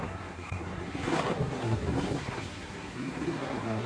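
Caterpillar wheel loader's diesel engine running under load as it raises its bucket and tips the load into a dump truck, with a short louder rush about one and a half seconds in.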